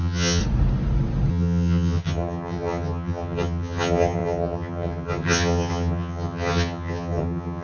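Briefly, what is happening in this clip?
Plastic balls clicking and rattling as kittens bat them around a three-tier ball track cat toy.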